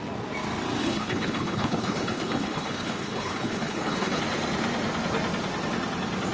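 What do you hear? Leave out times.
Steady roadside traffic noise.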